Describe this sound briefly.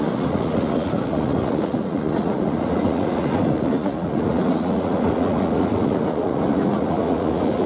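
Freight train of autorack cars rolling past close by: a steady rumble and clatter of steel wheels on the rails, with frequent clicks.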